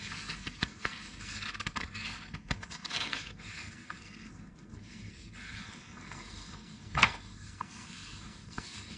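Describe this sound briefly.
Old 1960s magazine paper handled and turned by hand: dry rustling and sliding of the pages under the fingers.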